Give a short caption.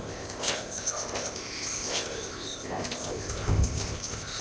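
Poker cardroom ambience: a steady murmur of players' voices with frequent short clicks of poker chips being handled.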